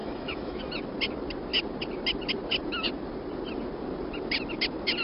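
Prairie dogs giving short, sharp alarm chirps in quick irregular runs, with a brief lull midway, over a steady background hiss.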